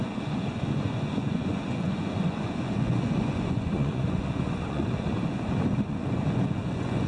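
Steady low rushing noise from a moving dog sled: wind buffeting the microphone and the sled running over snow behind the dog team.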